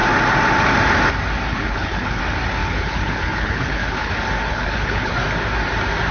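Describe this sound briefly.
Aizu Railway diesel railcar's engine running steadily beside the platform.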